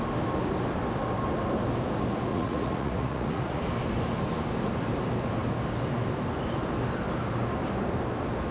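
N700 series 7000-number Shinkansen train rolling slowly along the platform as it arrives and brakes, a steady low rumble of wheels and running gear.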